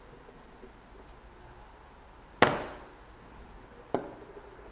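Two sharp taps or knocks on a hard surface in a quiet room, the first louder with a short ring after it, the second about a second and a half later and smaller.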